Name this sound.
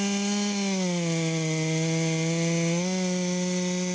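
chainsaw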